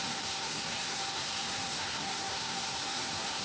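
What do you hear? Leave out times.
Bean peeling and splitting machine running steadily: an even mechanical rush with a constant whining tone through it.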